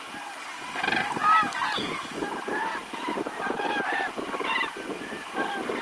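Geese honking: many short calls from several birds, overlapping and irregular.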